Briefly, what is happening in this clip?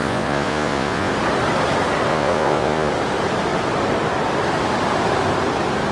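Ocean surf surging and breaking inside a sea cave, a steady rushing noise without let-up.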